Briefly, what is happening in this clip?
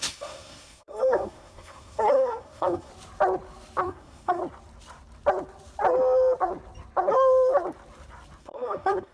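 Footsteps crunching through dry leaves at a steady walking pace.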